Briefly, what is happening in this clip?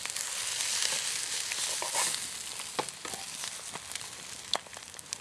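Eggs frying in a skillet: a steady sizzle full of small crackles.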